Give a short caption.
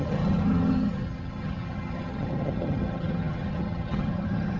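Polaris Scrambler 1000 ATV engine under way, holding a steady note for stretches and dropping and climbing back up several times as the throttle is eased off and reapplied.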